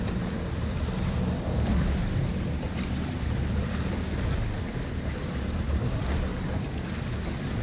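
Jet ski running at a steady cruising speed on the open sea: a low engine drone mixed with water rushing against the hull and wind buffeting the microphone.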